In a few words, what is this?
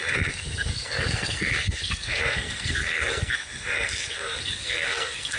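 animal calls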